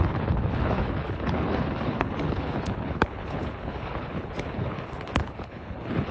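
Hurricane-force wind buffeting the microphone: a heavy, rumbling rush, strongest at the start, with many sharp clicks scattered through it.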